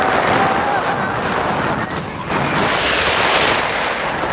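Nitro, a steel hyper coaster, with its train running at speed: loud rushing wind over the microphone and the rumble of the wheels on the track, swelling again in the second half. A thin, high, wavering held tone sounds over the rush in the first second.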